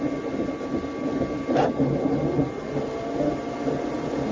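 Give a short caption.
Flashforge Adventurer 5M Pro 3D printer running a print: steady fan whir under the hum of the stepper motors, which wavers as the print head moves.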